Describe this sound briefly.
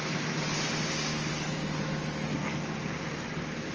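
Speedboat running at speed: a steady engine drone under rushing water and wind on the microphone.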